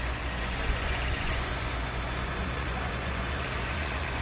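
Steady low drone of a fire engine's diesel engine running its water pump while hoses spray. A faint, rapid high beeping comes briefly about a second in.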